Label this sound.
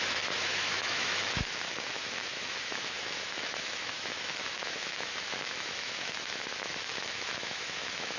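hiss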